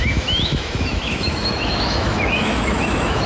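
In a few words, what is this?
songbird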